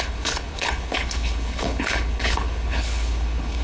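Tarot cards being shuffled by hand: a run of irregular, light card snaps and clicks, about three a second.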